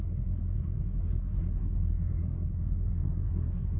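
Semi truck's diesel engine idling steadily, a low rumble heard from inside the cab.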